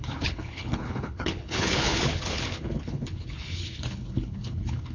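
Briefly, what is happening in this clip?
Football trading cards handled by gloved hands: cards ticking and tapping against each other and sliding on the tabletop.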